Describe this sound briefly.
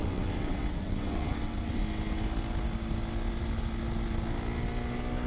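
Husqvarna 701 supermoto's single-cylinder engine held at steady revs through a wheelie.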